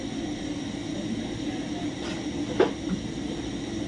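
Wooden rolling pin rolling chapati dough on a kitchen counter, a steady low rumble, with one sharp knock a little under three seconds in.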